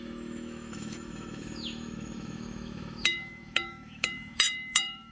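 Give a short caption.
Ringing clinks, like hard objects struck together, come in runs of several quick strikes.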